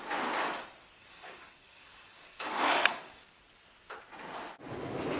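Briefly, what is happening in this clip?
A thick red fabric cord is dragged over a wooden table and floor, making several drawn-out scraping swishes.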